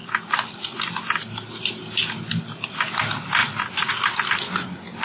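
Computer keyboard typing: an uneven run of quick key clicks, with one sharper click near the end.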